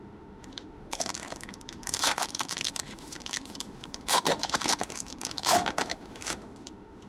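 Foil wrapper of a Panini Chronicles baseball card pack being torn open and crinkled in the hands: a run of sharp, irregular crackles and rips, loudest about four and five and a half seconds in.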